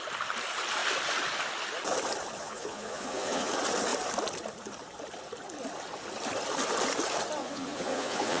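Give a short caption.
Choppy reservoir waves washing and splashing against shoreline rocks.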